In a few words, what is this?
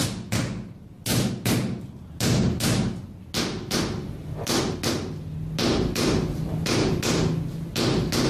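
massage mallet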